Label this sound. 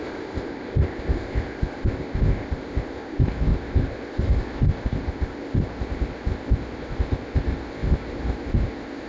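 carbide burr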